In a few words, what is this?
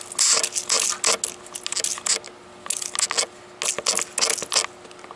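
spray bottle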